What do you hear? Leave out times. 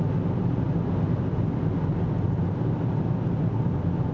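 Cabin noise inside an Opel Insignia OPC at Autobahn speed: wind, tyre roar and the drone of its turbocharged 2.8-litre V6, loud and steady.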